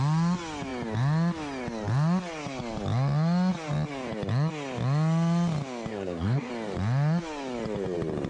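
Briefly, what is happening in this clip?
Husqvarna two-stroke chainsaw limbing a downed tree.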